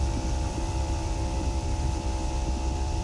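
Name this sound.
RC plane motor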